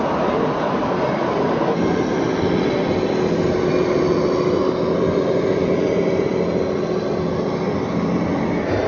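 Steady running noise of radio-controlled model trucks driving on a layout, with a few faint steady tones in it. The sound changes abruptly about one and a half seconds in.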